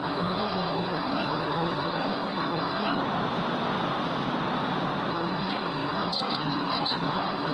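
Steady outdoor hiss from the nest microphone, broken about six seconds in by a quick run of four or five short, high bird calls. Two fainter chirps come earlier.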